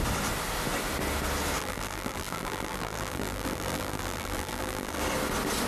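Pen writing on grid paper: faint scratching strokes and light ticks as an equation is written out by hand.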